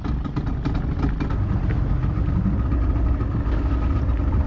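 Speedboat engine running at a steady low drone, with water and wind noise over it.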